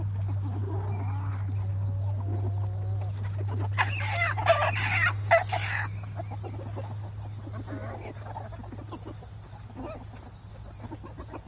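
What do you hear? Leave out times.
Chickens clucking.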